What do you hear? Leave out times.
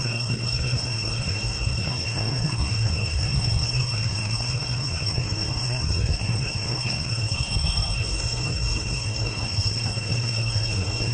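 Insects droning in the forest: a continuous shrill high tone that never breaks, over a low background rumble.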